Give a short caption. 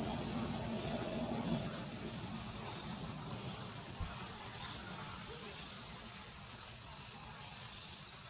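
Steady, high-pitched insect chorus buzzing without a break.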